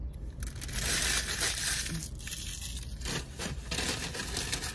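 Paper taco wrappers crinkling and rustling as hard-shell tacos are moved around by hand, busiest from about a second in.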